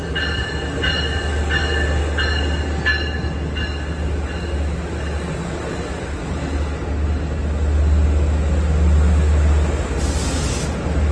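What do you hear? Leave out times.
A stopped Long Island Rail Road electric train hums steadily at the platform.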